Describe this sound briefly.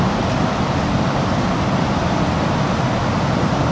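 Cabin of an X'trapolis 100 electric train standing at a platform, with a steady background hum.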